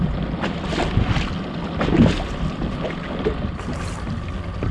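A northern pike splashing in a landing net as it is lifted from the water into a fishing boat, with scattered splashes and knocks and a louder thump about two seconds in, over a steady low wind rumble.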